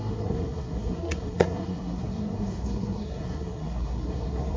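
A motor vehicle's engine running steadily close by, a low rumble with a hum that steps down in pitch twice. About a second in, two sharp clicks from a hand tool, the second with a brief metallic ring.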